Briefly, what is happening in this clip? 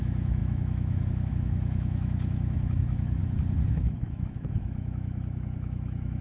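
A small tractor engine idling steadily.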